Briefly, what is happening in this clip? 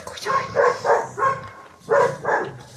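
Newborn kittens mewing.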